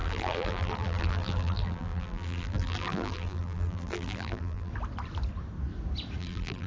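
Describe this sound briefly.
A narrow wooden canoe being paddled through still floodwater: irregular paddle splashes and water knocking against the hull over a steady low rumble, with birds chirping now and then.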